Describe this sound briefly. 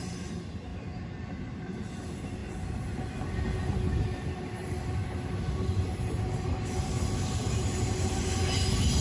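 Double-stack container freight cars rolling past on the track: steady wheel-and-rail noise with clattering over the rail joints and some wheel squeal.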